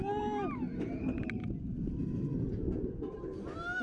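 Roller coaster train rumbling along its track, heard from a seat on board, with riders' whoops and shouts over it: a long one at the start, a shorter one about a second in, and a rising one near the end.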